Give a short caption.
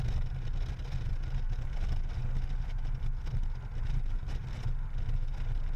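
Honda Gold Wing GL1800 flat-six touring motorcycle cruising at steady highway speed: a constant deep rumble of wind buffeting the handlebar-mounted microphone, mixed with engine and road noise, with no changes in speed.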